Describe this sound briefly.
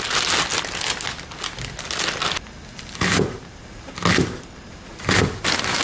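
Pork belly and chopped green onion sizzling and frying on a round griddle pan over a gas flame, stirred with a wooden spatula.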